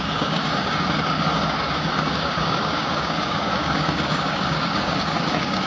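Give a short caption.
Niche Zero coffee grinder running, its motor and conical burrs grinding espresso beans.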